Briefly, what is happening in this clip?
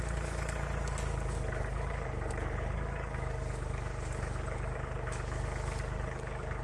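Short bursts of an Echo battery-powered chainsaw trimming branches, each cut off abruptly.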